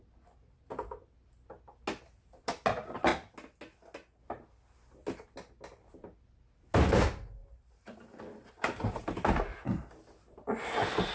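Clicks and knocks of a Singer 7466 sewing machine's plastic body shells being fitted together and handled, with one loud knock about seven seconds in and a stretch of scraping and rubbing near the end.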